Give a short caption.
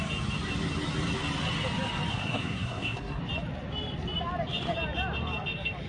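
Busy road with crowd voices and running vehicle engines. Vehicle horns sound in short, rapidly pulsing bursts several times.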